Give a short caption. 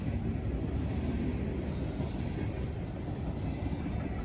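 Freight cars of a CSX manifest train rolling past, a steady rumble of steel wheels on rail.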